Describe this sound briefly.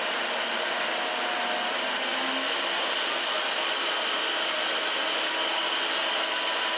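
Preethi Zodiac 2.0 mixer grinder's motor running at speed with a steady whirring and a high whine.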